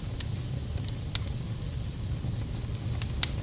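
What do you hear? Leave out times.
Open fire crackling: a steady low rumble with scattered sharp pops and snaps.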